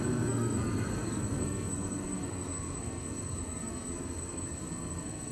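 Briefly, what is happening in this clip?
Electric motor and propeller of a radio-controlled Yak-55 model plane, heard from on board.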